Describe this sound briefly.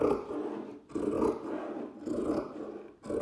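Sharp scissors cutting through cotton fabric stuck to sticky-back plastic.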